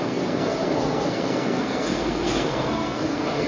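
A ThyssenKrupp high-speed traction elevator arriving at the landing: a steady rushing rumble, with brief scraping sounds in the second half as the doors slide open.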